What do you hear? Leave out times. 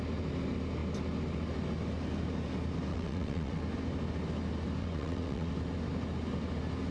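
Cummins ISC inline-six diesel engine of a 2002 Blue Bird CS transit bus idling steadily, heard from inside the bus as a constant low drone.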